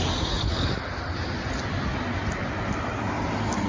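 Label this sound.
bus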